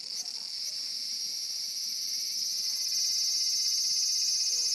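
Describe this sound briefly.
Cicada singing.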